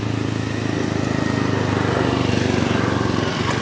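A motor vehicle's engine running with a steady low hum, swelling louder past the middle and easing off near the end, like a vehicle passing by.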